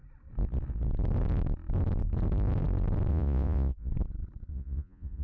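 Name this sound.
wind noise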